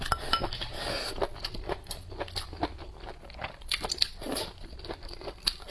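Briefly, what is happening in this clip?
A person chewing and crunching pickled chicken feet close to the microphone, with rapid crunches and wet mouth clicks throughout.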